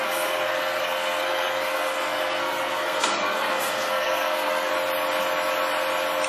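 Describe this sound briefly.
Kingston HJ-1100 engine lathe running under power with its feed demonstrated: a steady gear whine from the headstock and gearbox, made of several even tones.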